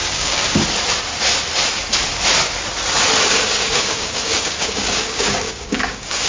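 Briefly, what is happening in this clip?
Clear plastic bag crinkling and rustling as vegetable peels and eggshells are shaken out of it into a steel blender jug, with a couple of light knocks.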